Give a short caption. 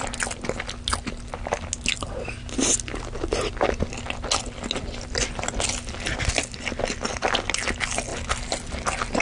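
Close-miked chewing of a peeled hard-boiled egg: a steady stream of irregular mouth clicks and biting sounds.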